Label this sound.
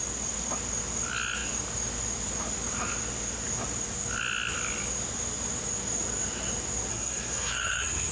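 frog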